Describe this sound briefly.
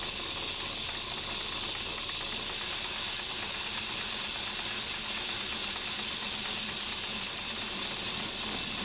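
Metalworking lathe running steadily while a turning tool faces a spinning aluminium workpiece, a continuous hiss of the cut over the hum of the machine.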